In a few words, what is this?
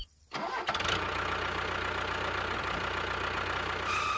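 tractor engine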